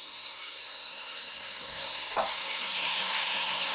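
775 DC motor running on a PWM speed controller and spinning up, its whine rising steadily in pitch and loudness as the speed is turned up.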